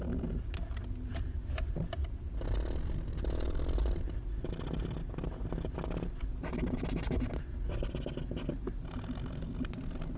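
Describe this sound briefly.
Fast, dense scratchy rustling of hands rubbing and handling an oil-pastel chalk board and its paper, sped up in time-lapse, with a couple of sharp clicks.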